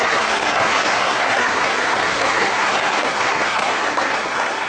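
A large crowd applauding steadily with dense clapping that begins to die down near the end.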